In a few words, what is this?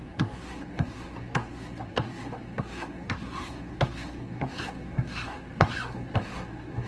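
squeegee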